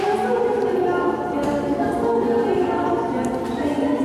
Pumping Plant Danube Island
descending spiral stairs and singing in pump room of sewage pumping plant on Donauinsel (Danube Island) adjacent to the 2006 quantum teleportation experiment site.
Vienna, Austria, 8 December 2011, ~15:00